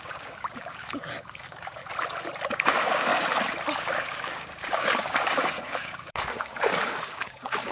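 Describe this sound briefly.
Muddy shallow water sloshing and splashing in irregular bursts as hands grope and stir through the mud.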